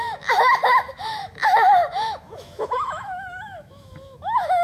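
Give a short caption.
A young girl giggling and squealing with laughter in a quick string of high-pitched bursts while a puppy licks her face.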